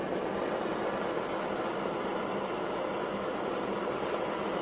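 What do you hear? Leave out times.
Propane-heated Warpfive Stirling engine running steadily, driving its small DC generator and water pump.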